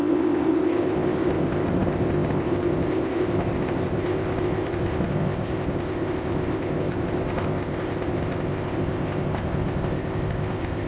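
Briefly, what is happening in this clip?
A vehicle engine running at a steady cruising speed while driving along a road: a constant drone over road and wind noise, its pitch easing down slightly over the stretch.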